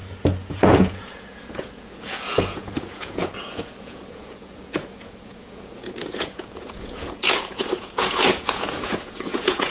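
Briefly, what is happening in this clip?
A cardboard tool box being torn open and its packaging crinkled and rustled as the contents are pulled out, in a dense run of crackling tearing sounds.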